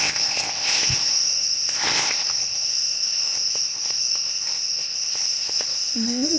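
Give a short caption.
Steady high-pitched drone of a forest insect chorus.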